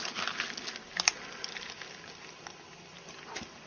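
Crackling and a few sharp clicks of a piece of baked bread being broken and handled, with two sharper clicks about a second in, then thinning to faint ticks as it is bitten into.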